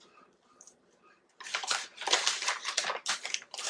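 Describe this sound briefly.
Plastic vacuum-sealer bag crinkling as it is pulled open and a bacon-wrapped filet is slid inside. The rustling comes in two stretches.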